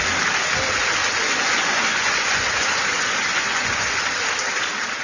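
Audience applauding, a steady even patter of many hands that fades out near the end.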